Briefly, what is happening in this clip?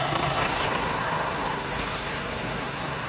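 Pressure washer running and spraying water, a steady hiss of spray over a low, steady hum from the machine.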